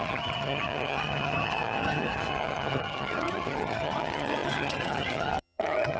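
Crowd of many overlapping voices shouting and calling out together, with the sound cutting out briefly just before the end.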